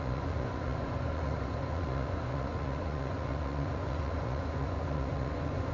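Steady low background hum and hiss with a faint whine held at one pitch, unchanging throughout; no speech.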